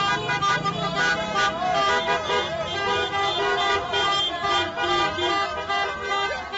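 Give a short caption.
Many car horns honking at once in overlapping steady tones of different pitches, with voices shouting over them.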